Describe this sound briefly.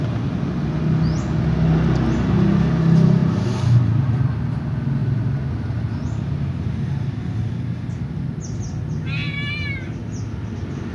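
Domestic cat meowing now and then.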